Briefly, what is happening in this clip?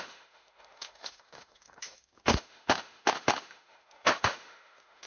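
Handgun fired in a USPSA stage run: sharp shots in quick pairs and strings.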